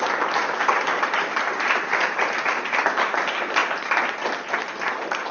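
Audience applauding, a dense run of many hands clapping that tapers off near the end.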